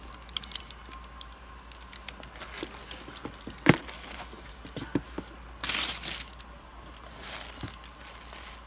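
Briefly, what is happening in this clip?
Cardboard shoebox and tissue-paper wrapping handled as sneakers are unboxed: irregular rustling and crinkling, with a few sharp taps and knocks of cardboard.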